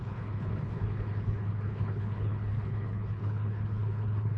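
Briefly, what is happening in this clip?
Steady low engine drone and road noise heard inside a car's cabin cruising at motorway speed.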